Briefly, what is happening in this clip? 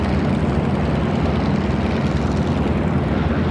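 Curtiss P-40 Warhawk's liquid-cooled V-12 engine and propeller running at full takeoff power through the takeoff roll, a steady loud drone.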